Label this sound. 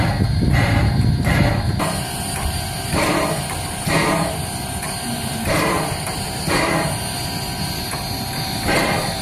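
steam locomotive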